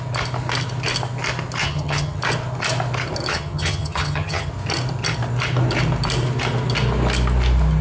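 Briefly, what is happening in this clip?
Pepper mill being twisted to grind black pepper.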